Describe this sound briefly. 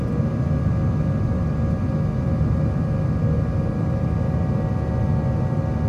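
Airbus A320 cabin noise during the climb after takeoff.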